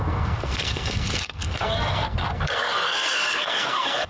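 Knocks of a board being set on a compound miter saw over a low rumble, then from about three seconds in the saw's motor runs with a high, wavering whine.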